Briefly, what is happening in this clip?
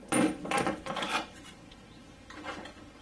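The VR6 engine's plastic top cover being lifted off and handled along with its small screws and bits.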